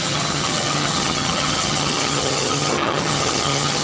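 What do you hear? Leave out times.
Table saw running and cutting plywood.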